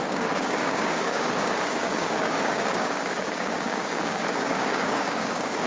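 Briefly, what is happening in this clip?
Heavy thunderstorm rain pouring onto a lake's surface and the muddy bank, a steady, dense hiss.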